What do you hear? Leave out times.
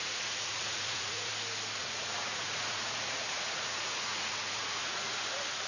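Steady rushing of a waterfall: an even, unbroken hiss of falling water.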